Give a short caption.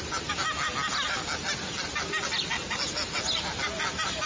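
A group of white domestic geese honking, many short calls following one another with hardly a break.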